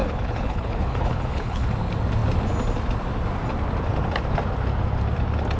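Steady rumble and wind noise of a bicycle riding a gravel towpath, with scattered small ticks and clicks.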